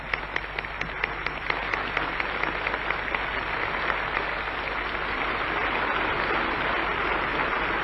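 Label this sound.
crowd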